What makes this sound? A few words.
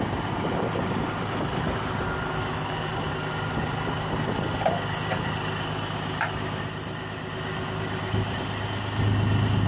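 truck engine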